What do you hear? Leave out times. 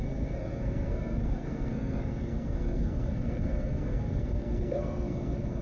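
Steady low rumble of wind buffeting a kayak-mounted action camera's microphone, with a few light knocks.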